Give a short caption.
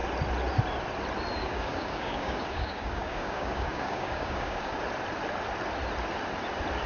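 Steady wind, an even rushing hiss.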